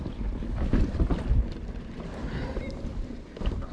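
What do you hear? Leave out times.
Full-suspension mountain bike riding down a dirt trail: wind rushing over the microphone and tyres rolling on dirt, with frequent sharp clicks and knocks from the bike over bumps.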